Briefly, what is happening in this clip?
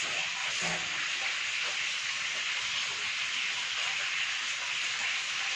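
Hot oil sizzling steadily in a frying pan, with a few light knocks of kitchen utensils.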